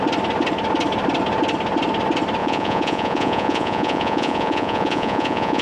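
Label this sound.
diesel locomotive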